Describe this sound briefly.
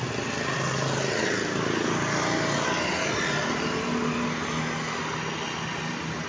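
Outdoor background noise with a motor vehicle running nearby.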